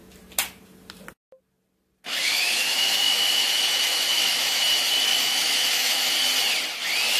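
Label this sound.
hand blender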